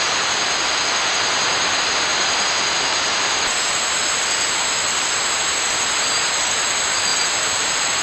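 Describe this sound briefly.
Steady forest ambience picked up by a trail camera's microphone.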